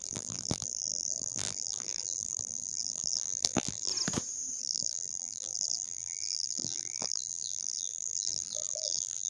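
Steady high-pitched insect chorus with a repeating chirping pattern, joined near the end by short bird calls, and a few sharp clicks in the first half.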